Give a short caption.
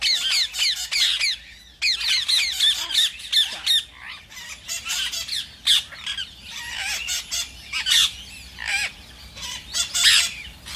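Rose-ringed (Indian ringneck) parakeets calling: a rapid, continuous run of shrill squawks and chattering.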